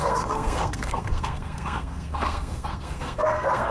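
Belgian Malinois running and playing with a ball on grass, faint, with scattered small knocks and a short faint tone near the end.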